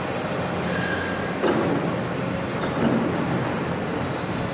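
Heavy diesel construction machinery running steadily, with two sharp knocks about a second and a half apart.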